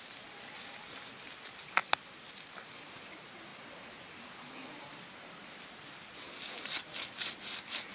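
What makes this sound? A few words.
insect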